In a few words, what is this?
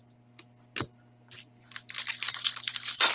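card pack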